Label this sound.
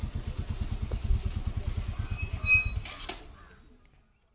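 motorcycle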